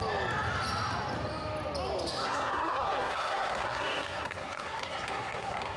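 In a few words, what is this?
basketball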